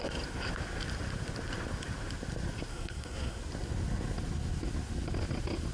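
Low handling rumble with scattered light ticks and rustles as a handheld camera is carried along a wooden fence and pushed into shrub foliage.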